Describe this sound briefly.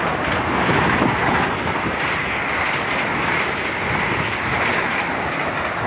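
Vande Bharat electric multiple-unit express passing close at full speed: a steady loud rush of wheels on rail and air.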